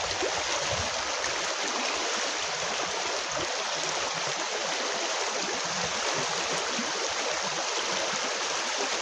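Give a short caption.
Shallow river rushing over a stony riffle: a steady, unbroken sound of running and splashing water.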